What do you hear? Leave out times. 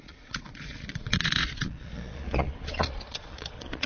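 Bicycle being ridden along a trail: rattling and clicking from the bike over a low rumble of wind on the microphone.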